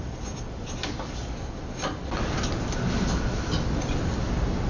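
A few faint, irregular clicks and ticks of a small screwdriver backing out a Phillips screw from a 3D printer's hot-end assembly.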